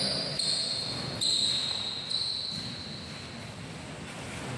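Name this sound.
badminton shoes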